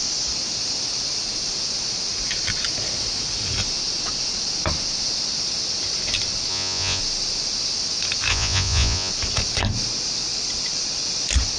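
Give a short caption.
Kitchen knife filleting a frigate mackerel on a plastic cutting board.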